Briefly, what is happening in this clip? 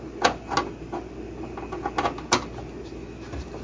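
Screwdriver working the screws out of the metal top of an over-the-range microwave.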